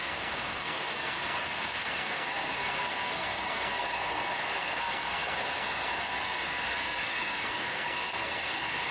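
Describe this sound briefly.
Loaded coal hopper cars rolling past with loud wheel flange squeal: several steady high-pitched squealing tones ring continuously over the rolling wheel noise.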